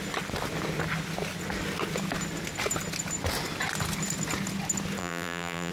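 Footsteps on stone steps and ground: a string of light, irregular knocks and scuffs, about two or three a second.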